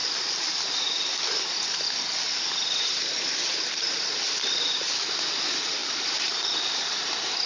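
Shallow stream running over rocks: a steady rush of water, with short high chirps repeating every couple of seconds.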